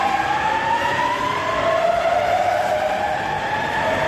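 Alstom metro train pulling away, its traction motors giving a rising, siren-like whine over wheel-on-rail rumble; the whine drops back in pitch once about two seconds in and climbs again as the train gathers speed.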